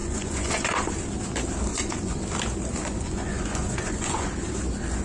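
Dry sand-cement clumps crushed and crumbled between gloved hands, the grit falling onto wet cement paste: scattered crunches and crackles, the loudest about half a second in.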